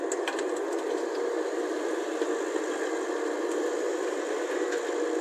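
Caterpillar excavator's diesel engine running steadily while the arm swings, with a few sharp clicks or knocks about half a second in and a couple more later.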